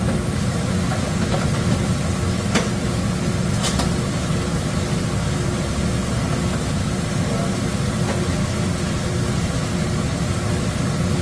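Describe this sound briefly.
Steady low fan-like hum with a faint constant whine, from a running kitchen appliance.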